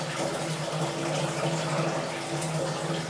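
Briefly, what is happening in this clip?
Water running and splashing steadily as the pump floods an aquaponic grow bed, over a steady low hum from the running pump. The loop siphon is filling but has not yet started to drain.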